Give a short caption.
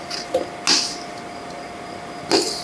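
Kitchenware being handled: scattered sharp clicks and knocks.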